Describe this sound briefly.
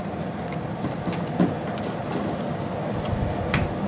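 Scattered small metal clicks and clinks of a hex key and screws working on an airsoft electric gun's gearbox shell as it is unscrewed for disassembly.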